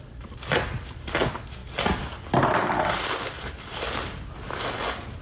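Paper wrapping being crumpled and torn off a package by hand: a few sharp rips and a longer stretch of crinkling in the middle.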